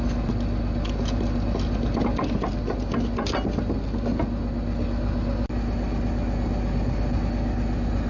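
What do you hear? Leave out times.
Excavator diesel engine idling steadily.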